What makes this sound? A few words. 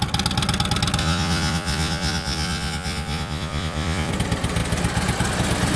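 motorcycle engine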